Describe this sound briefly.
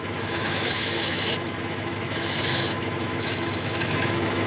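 A hand-held chisel scraping out the inside of a wooden cylinder spinning on a wood lathe: a rasping scrape that stops and starts several times over the lathe's steady hum.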